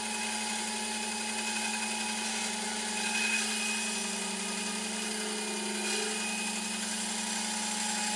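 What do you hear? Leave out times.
Small benchtop band saw running steadily with its motor hum as a small piece of wood is fed through the blade.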